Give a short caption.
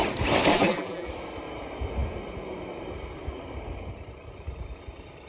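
Traxxas TRX6 six-wheel RC crawler's electric motor and geared drivetrain whining as it climbs a dirt bank on paddle tires.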